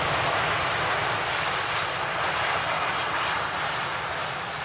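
Airbus A380's jet engines running at high power as the airliner rolls along a wet runway: a steady rushing noise over a low rumble that slowly fades near the end as the plane moves past.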